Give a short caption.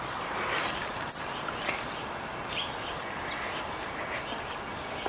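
Small birds chirping: a few short, high chirps.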